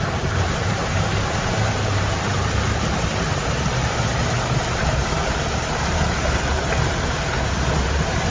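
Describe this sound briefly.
Steady rush of running water in a garden pond's waterfall and stream, over a low city rumble.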